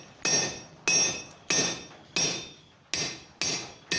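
Blacksmith's hammer striking hot steel on an anvil: about eight steady blows, roughly two a second, each leaving a bright metallic ring. He is cutting through the forge-welded bar.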